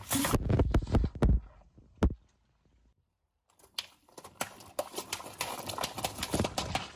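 Car tyre rolling over and crushing a plastic soda bottle, with loud crunching and bangs as the bottle bursts. After a short silence, a quick run of sharp cracks and crackles as the tyre crushes a row of small plastic cups.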